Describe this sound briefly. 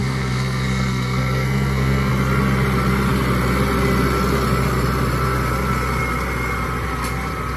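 Farm tractor engine running steadily as it ploughs.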